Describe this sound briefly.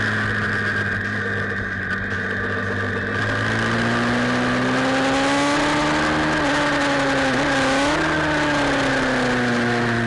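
Pit bike engine heard from onboard at racing speed, its revs rising and falling through the corners, with a few sharp drops in pitch as the throttle is shut or a gear is changed, over a steady hiss.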